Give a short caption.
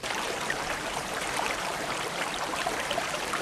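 A shallow river running over stones.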